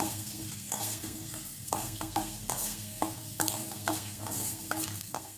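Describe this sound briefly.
Mustard seeds, urad dal and chana dal sizzling in hot oil in a stainless steel pan while a perforated steel spoon stirs them, clinking and scraping against the metal in quick repeated strokes; the dals are being roasted until golden.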